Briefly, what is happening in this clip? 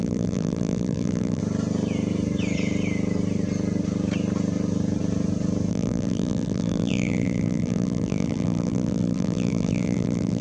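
A motor running steadily with a constant low drone.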